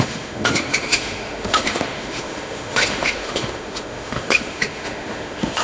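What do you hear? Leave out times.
Badminton rally.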